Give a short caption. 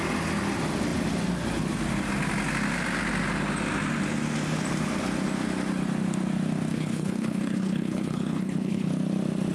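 Heavy diesel engine of the box-girder transporter and launching machinery running steadily: a low, even drone.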